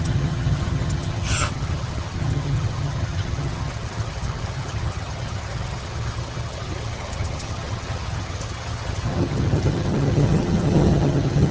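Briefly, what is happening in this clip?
Steady rain with thunder.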